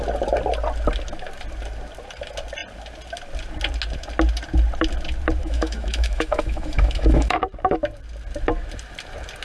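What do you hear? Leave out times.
Underwater sound: a low rushing of water moving against the camera housing, with many scattered sharp clicks and knocks from handling the speargun and spear shaft.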